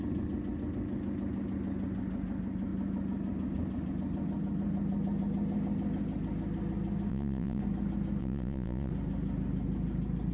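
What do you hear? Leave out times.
Forklift engine running steadily while the forklift drives with a snowmobile on its forks.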